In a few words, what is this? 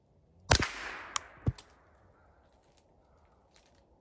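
gunshot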